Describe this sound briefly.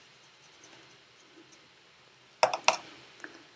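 Watercolour brush knocking against the paint palette.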